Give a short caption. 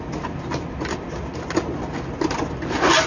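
Cardboard drill box being opened and handled: irregular rustles and scrapes of cardboard flaps and packaging, with a few sharper snaps and knocks.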